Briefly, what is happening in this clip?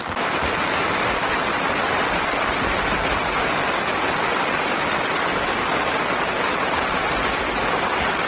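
Heavy rain pouring steadily.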